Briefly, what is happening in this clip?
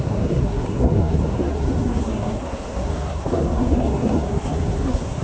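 Thunder rolling in several long, swelling rumbles over a steady hiss of rain.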